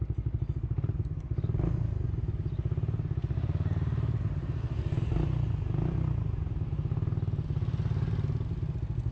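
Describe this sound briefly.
Motorcycle engine running steadily under way.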